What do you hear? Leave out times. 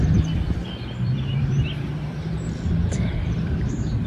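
Outdoor background sound: a low steady rumble with scattered faint bird chirps.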